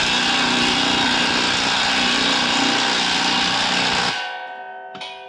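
Cordless impact driver running loudly in a long burst on a bolt, cutting off about four seconds in.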